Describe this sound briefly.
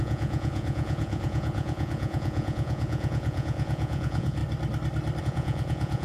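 Mitsubishi 4D31 four-cylinder diesel engine of a wooden cargo boat, running steadily at an even speed.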